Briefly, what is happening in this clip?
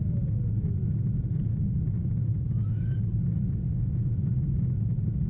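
Cabin noise of a Boeing 777-300ER in its takeoff climb: the GE90-115B engines at high thrust give a loud, steady rumble.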